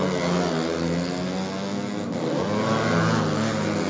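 Four-stroke 130cc underbone race motorcycles running at high revs past the track. Their engine pitch slides down early on and climbs again about three seconds in as the bikes accelerate.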